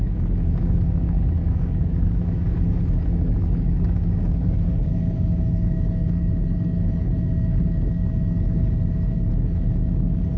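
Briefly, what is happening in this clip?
Helicopter in flight heard from inside the cabin: a loud, steady drone of rotor and turbine with a strong low hum.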